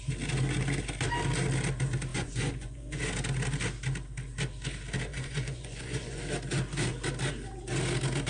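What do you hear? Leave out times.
Bare hand scraping and raking frost off the walls of a freezer compartment: rough scraping in repeated strokes, broken by brief pauses.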